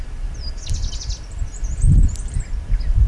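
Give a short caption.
Small birds chirping repeatedly: quick high chirps, short down-slurred notes and rattling trills.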